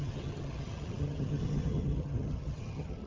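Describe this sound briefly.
Wind buffeting a phone's microphone.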